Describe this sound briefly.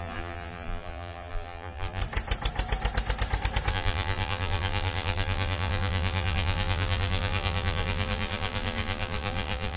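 Tractor engine sound, a steady rapid putter with an even beat, for toy tractors hauling mangoes.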